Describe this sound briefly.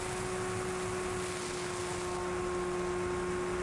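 Electric pusher motor and propeller of an EasyStar 2 RC model plane, heard from on board: a steady high hum at constant throttle, with wind rushing over the airframe that swells and fades a few times.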